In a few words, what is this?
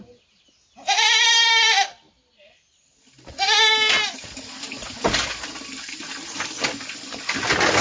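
goat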